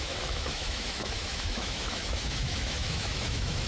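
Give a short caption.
Heavy rain falling on a concrete path and grass: a steady hiss with scattered ticks of individual drops.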